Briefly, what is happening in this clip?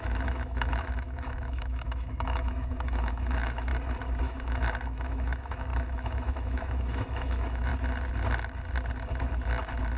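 Steel roller coaster train running along its track at speed: a loud, steady rumble of wheels on rail, with wind on the on-ride camera's microphone.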